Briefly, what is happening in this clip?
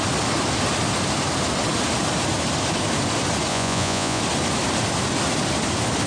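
Steady rush of a rain-swollen river pouring in white rapids over the edge of a low concrete causeway bridge.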